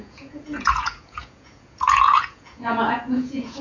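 Liquid poured from a plastic jug into a plastic cup, the stream splashing in short, uneven spurts, loudest about two seconds in.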